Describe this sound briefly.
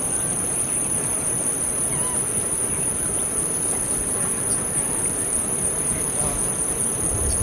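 Steady, high-pitched chorus of insects, an unbroken shrill trill.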